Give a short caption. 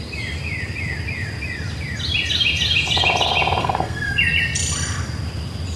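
Songbirds singing.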